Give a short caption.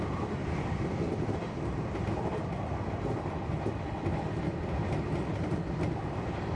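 JR Kyushu 813 series electric train running along the line, heard from inside the front car: a steady rumble of wheels on rail and running gear.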